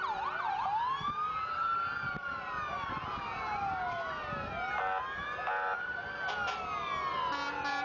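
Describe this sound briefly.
Several emergency-vehicle sirens sounding at once as parading fire trucks and emergency vehicles pass. Slow wails rise and fall, overlapping one another.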